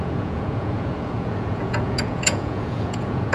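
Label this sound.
wrench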